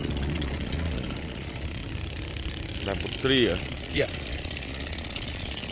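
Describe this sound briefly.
An engine running steadily at an even pace.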